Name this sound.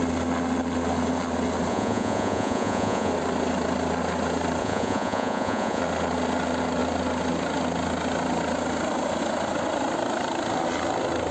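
helicopter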